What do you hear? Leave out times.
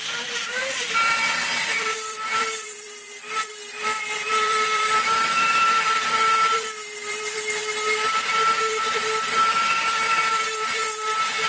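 Dremel rotary tool whining at high speed as a diamond burr grinds wet stone.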